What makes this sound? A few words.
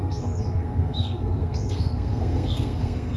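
bird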